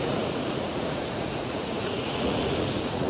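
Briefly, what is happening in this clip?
Ocean surf breaking and washing among large rounded boulders on a rocky shore: a steady rush of waves.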